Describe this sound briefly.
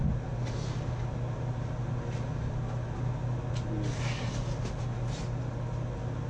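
Knocks and tapping from a bathtub being worked into place and fastened.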